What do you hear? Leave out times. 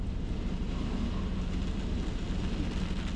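Automatic soft-touch car wash heard from inside the car: a low steady hum.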